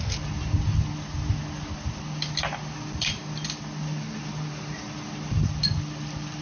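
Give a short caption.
Scattered sharp clinks of small glass bowls and chopsticks knocking against a bowl, several with a short ringing tail.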